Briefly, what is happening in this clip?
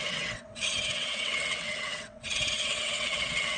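Lathe turning tool cutting into a spinning wood blank.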